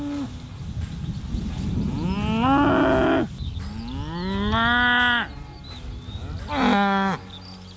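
Cattle mooing: three long calls, each about a second long and rising in pitch as it starts, over a steady low rumble.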